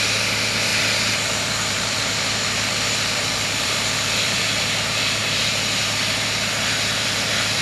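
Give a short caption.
Steady running noise of construction-site machinery during grit-blasting and steelwork on a riveted iron lattice girder viaduct.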